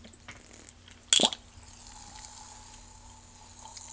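Soda being drunk from a Ramune marble-stopper bottle: quiet liquid and mouth sounds, with one short sharp sound about one and a half seconds in.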